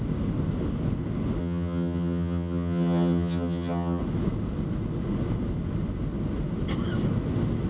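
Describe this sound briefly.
Cabin noise of a Boeing 737 on final approach, heard from a window seat beside the wing: a steady low roar of engines and airflow with the flaps extended.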